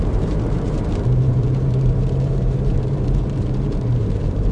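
Car driving on a wet road, heard from inside the cabin: steady engine and road rumble. A low steady hum comes in about a second in and eases off near the end.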